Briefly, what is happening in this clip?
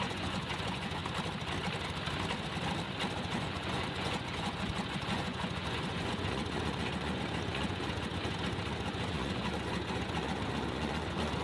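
Stinson L-1's nine-cylinder Lycoming R-680 radial engine running steadily on a single magneto, its distributor drives re-timed 180 degrees.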